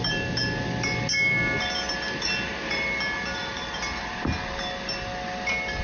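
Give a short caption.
Chimes ringing.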